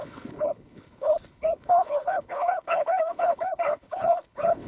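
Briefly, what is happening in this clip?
Beagles baying in a fast, nearly unbroken string of short high yelps, the cry of hounds running a rabbit's scent trail.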